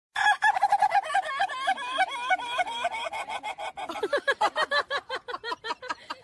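Rooster calling in a long, rapid run of short notes, several a second, that slide lower in pitch about halfway through. It opens with the last half second of a small car's motor revving, then a brief silence.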